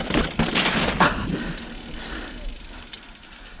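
Mountain bike rolling downhill on a paved trail: the tyres and bike rattle and clatter over rough stone paving for the first second or so, then settle into a quieter, steady rolling hiss on smooth concrete that fades down.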